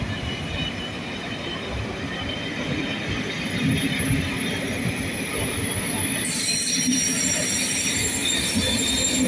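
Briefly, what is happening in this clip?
Two ČKD T435 diesel locomotives running under power as they haul a passenger train past.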